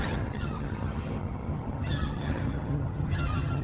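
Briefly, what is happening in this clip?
Wind rumbling on a body-worn action camera during a climb up a tower crane's steel ladder, with a few faint bird calls.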